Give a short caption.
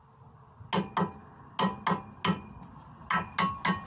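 Brake pads and caliper hardware being handled and seated into a disc brake caliper carrier.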